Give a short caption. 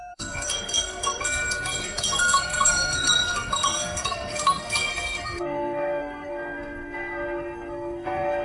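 Bells ringing.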